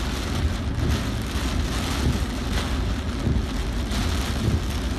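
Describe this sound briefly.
Heavy rain pelting a car's windshield and body, heard from inside the car: a steady, dense patter that keeps up throughout.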